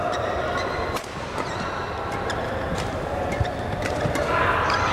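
Badminton doubles rally: a string of sharp racket strikes on the shuttlecock, irregularly spaced, over steady arena crowd noise. The crowd swells near the end as a hard shot is saved.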